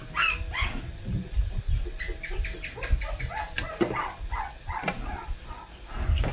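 Short whining animal calls, with spoons and chopsticks clinking against ceramic rice bowls; the sharpest clinks come near the end.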